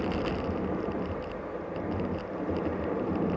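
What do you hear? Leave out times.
Car driving on city streets, heard from inside the cabin.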